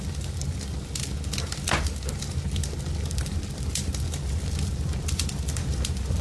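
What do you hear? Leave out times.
Wood campfire of a smouldering log and coals crackling softly, with four sharp pops standing out over a steady low rumble.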